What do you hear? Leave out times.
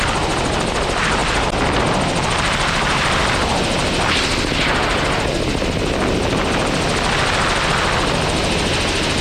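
Robinson R44 helicopter in flight, heard from inside the cockpit: a steady, even noise of engine and rotors.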